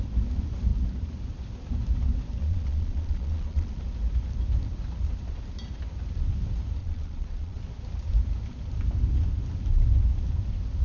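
Thunderstorm: a long, low, rolling rumble of thunder that swells about nine and a half seconds in, over a faint hiss of rain.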